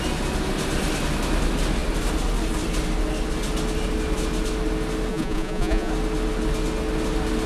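Interior noise of a Scania K230UB city bus under way: its Scania DC9 five-cylinder diesel gives a steady low rumble, with body rattles near the start. A steady whine comes in about three seconds in and holds.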